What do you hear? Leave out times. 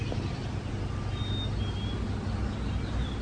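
A dog barking.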